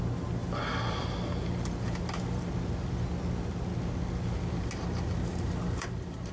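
Parts and tools being handled on a Jeep 44RE transmission's valve body: a short scrape about half a second in, then a few sharp metal clicks, the loudest near the end, over a steady low hum.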